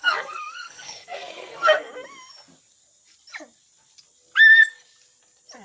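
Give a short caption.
A pack of dogs whining and yelping in separate bouts of high, wavering cries with short pauses between, one brief rising yelp among them: dogs begging for their food at feeding time.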